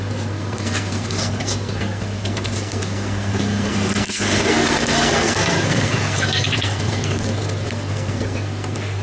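Hands handling LED wire lights and a roll of clear tape on a bicycle frame: small scattered clicks and rustles, with a louder noisy swell for about two seconds around the middle, over a steady low hum.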